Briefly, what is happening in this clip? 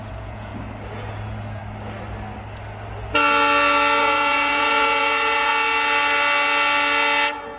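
EMD WDP4D diesel locomotive, with its two-stroke EMD engine, approaching at speed.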